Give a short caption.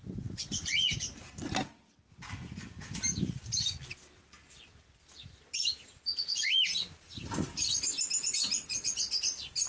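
Green-cheeked conures chattering in bursts of harsh, high calls.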